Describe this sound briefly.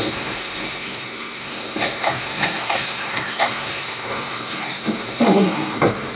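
Downspout elbow forming machine running with a steady hiss.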